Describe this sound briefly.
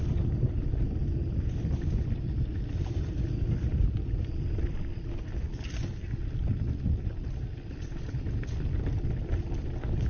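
Mountain bike ridden along a dry dirt singletrack: a steady rumble of tyres on the trail and wind buffeting the camera microphone, with scattered short clicks and rattles from the bike.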